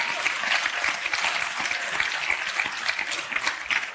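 Audience applauding, the clapping thinning out near the end.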